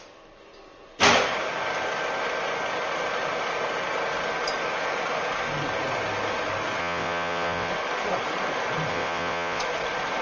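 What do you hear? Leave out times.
A few light clicks.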